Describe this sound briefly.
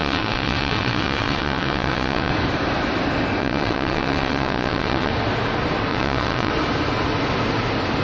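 Airbus A220-300's Pratt & Whitney PW1500G geared turbofans at taxi power as the airliner taxis: a steady rushing noise with a faint high whine.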